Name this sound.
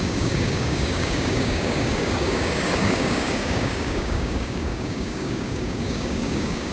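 ocean surf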